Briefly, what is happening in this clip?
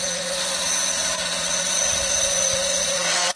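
Spindle of a 3018 Pro desktop CNC router running with a steady whine while a V-bit carves into oak, with a few brief louder bursts of cutting noise.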